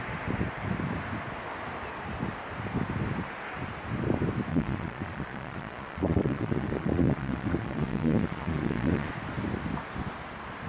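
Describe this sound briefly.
Wind on the microphone in irregular low gusts over a steady hiss of wind through the trees' leaves, with a man's voice talking underneath, partly masked.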